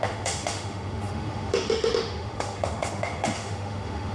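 A metal spoon tapping and scraping against a stainless-steel bowl in three quick clusters of ringing clicks, knocking pumpkin cream off into the pan.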